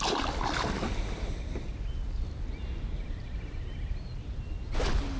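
Water splashing in short loud bursts about half a second in, then faint sloshing. Another brief splash or knock comes about five seconds in.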